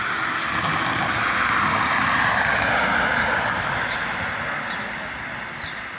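A passing vehicle: its noise swells to a peak about two and a half seconds in and then fades away, with birds chirping now and then.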